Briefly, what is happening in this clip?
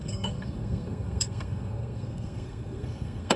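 Car engine running with a steady low rumble, with scattered light clicks and taps over it.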